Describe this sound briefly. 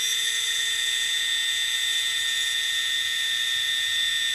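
High-speed rotary carving handpiece running with a steady high whine as its small bit lightly cuts into warthog tusk. The pitch holds constant: the bit is worked so lightly that the motor's RPM does not drop under load.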